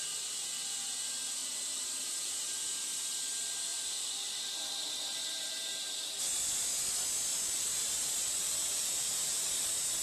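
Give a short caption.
Water-cooled bridge saw blade cutting through a stone slab: a steady, loud grinding hiss with water spray.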